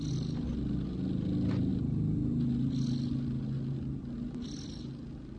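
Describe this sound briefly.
Fledgling oriental magpie-robin giving short, high begging calls.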